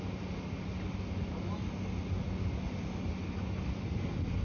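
Diesel engine of heavy construction machinery running steadily, a low, even hum over rumbling noise.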